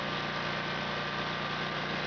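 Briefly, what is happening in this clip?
Honda 20 hp V-twin engine running steadily as it drives a generator head.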